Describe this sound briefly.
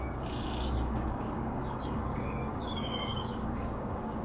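Caged songbirds.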